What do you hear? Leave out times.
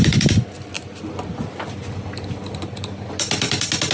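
A metal meat-tenderizer mallet tapping the back of a knife to break a hard baked salt crust. Separate sharp taps come first.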